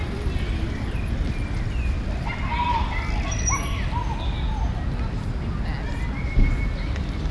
Ascolto il tuo cuore, città. I listen to your heart, city. Chapter LXXXVI - Reading on Sunday at Valentino Park in the time of COVID19 soundscape
"Reading on Sunday at Valentino Park in the time of COVID19" soundscape
Chapter LXXXVI of Ascolto il tuo cuore, città. I listen to your heart, city
Sunday May 24th 2020. San Salvario district Turin, staying at Valentino park to read a book, seventy five days after (but day twenty-one of of Phase II and day ight of Phase IIB abd day two of Phase IIC) of emergency disposition due to the epidemic of COVID19.
Start at 1:18 p.m. end at 1:52 p.m. duration of recording 34’’53”
Coordinates: lat. 45.0571, lon. 7.6887